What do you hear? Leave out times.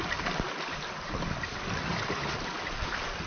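Small waves lapping and trickling against a plastic kayak's hull.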